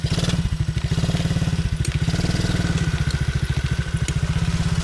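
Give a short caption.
Small youth ATV engine running steadily while riding along a paved road.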